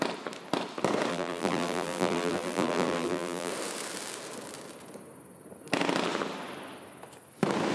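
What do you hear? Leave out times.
Epic Fireworks Mad Macaw 33-shot, 500-gram consumer cake firing.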